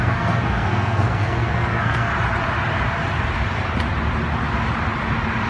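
Steady outdoor background noise, a low rumble and hiss like distant traffic, with a few faint ticks.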